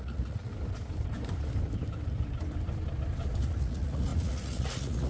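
Safari jeep's engine running as it drives along a forest track, a steady low rumble with road and wind noise.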